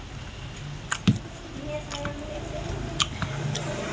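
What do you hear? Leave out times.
Eating sounds: a metal spoon clicking and scraping against a plate of rice and curry.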